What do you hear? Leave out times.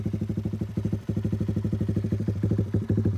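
Honda RS150's single-cylinder engine running through a black V-Max aftermarket exhaust, idling with a steady, rapid chugging.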